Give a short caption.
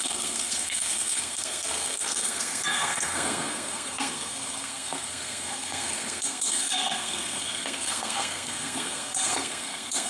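Gram-flour fritters deep-frying in vegetable oil in a steel kadai, a steady sizzle, with a steel spatula clinking and scraping against the pan now and then as the fritters are turned over.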